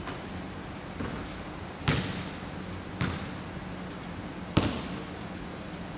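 Basketballs striking the rim, hands and hardwood court floor in a gym hall: three sharp thuds about a second or so apart, the last the loudest, each with a short echo. A steady low hum runs underneath.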